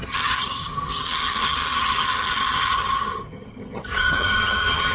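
BRIO battery-powered toy train in a BRIO toy train wash: a rough hissing wash sound for about three seconds, then after a short gap a steady high whine with several fixed tones about four seconds in.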